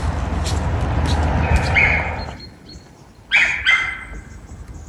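Footsteps about twice a second over a steady low outdoor rumble, which drops away suddenly a little past halfway. Then come two short, sharp animal calls close together and faint bird chirps.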